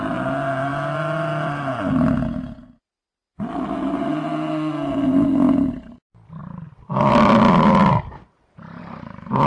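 Buffalo bellowing: two long, low calls of about three seconds each, then three shorter calls in quick succession.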